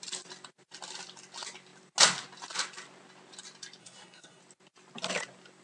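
Foil-lined trading card pack wrapper crinkling and tearing as it is pulled open by hand, in irregular crackles. The sharpest burst comes about two seconds in, and another comes near the end.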